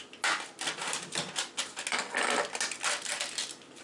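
A spoon stirring and scooping gritty ground white stone in a jar. It makes an irregular run of sharp scrapes and clicks, loudest about half a second in and again around two and a half seconds.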